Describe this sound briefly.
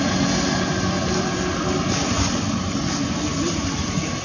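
A motor vehicle's engine passing nearby.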